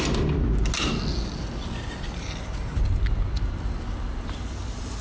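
A door being handled: a solid knock as it swings shut, then a sharp click of its latch a moment later. A low rumble follows about two and a half seconds in.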